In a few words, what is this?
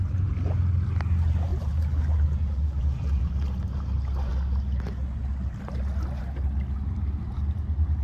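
wind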